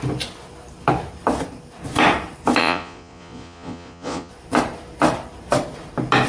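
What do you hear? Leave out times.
Kitchen knife slicing peeled eggplant and knocking on a wooden cutting board.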